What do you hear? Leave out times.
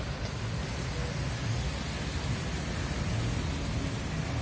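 Steady roadside traffic noise: motorbikes and cars passing on a wet road, with a continuous low rumble and hiss.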